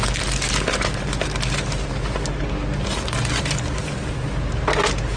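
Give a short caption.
Clear plastic wrapping crinkling and rustling in irregular bursts as it is handled and pulled off by hand.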